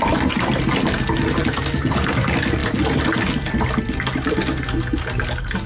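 Water glugging and gurgling as a full plastic Smart Water bottle drains through a Sawyer bottle coupler into an empty bottle below, with a rapid, irregular bubbling as air pushes up into the top bottle.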